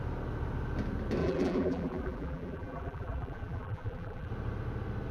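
Suzuki Swift engine idling steadily, with a short louder noise about a second in.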